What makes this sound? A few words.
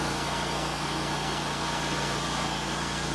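trencher engine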